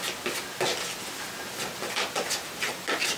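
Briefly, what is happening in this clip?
A deck of tarot cards being shuffled by hand: a faint, irregular run of soft card flicks and taps.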